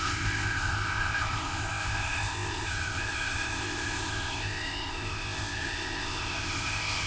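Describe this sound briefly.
YUXIANG F09-S scale RC helicopter in flight: the whine of its electric motor and rotors.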